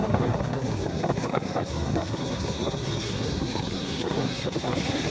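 70cc single-cylinder motorcycle running steadily at road speed, its engine noise mixed with wind rushing over the microphone.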